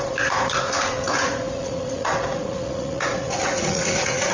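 Light clinks and taps of a metal wire whisk and utensils against a glass mixing bowl as butter is added: a handful of separate sharp knocks, irregularly spaced, over a faint steady hum.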